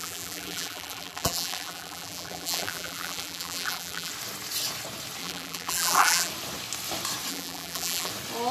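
Sliced onions sizzling in hot mustard oil in an iron kadhai, stirred with a metal spatula that scrapes against the pan. A sharp clack comes about one and a half seconds in, and the loudest scrape comes between five and a half and six and a half seconds in.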